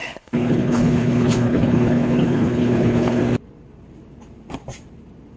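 A steady machine hum with a low drone runs for about three seconds and cuts off suddenly. Faint room tone and a couple of soft knocks follow.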